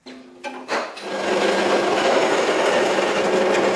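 Horizontal metal-cutting bandsaw cutting through steel box-section tube with a fine-toothed blade. It starts about a second in, then gives a loud, steady sawing noise over a low, even motor hum.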